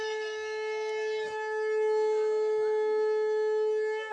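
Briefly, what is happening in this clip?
A conch shell (shankha) blown in one long, steady, loud note with voices faintly behind it.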